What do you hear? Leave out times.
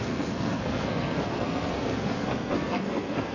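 Union Pacific intermodal freight train's double-stack cars rolling past close by: a steady rumble with a dense run of wheel clicks over the rail.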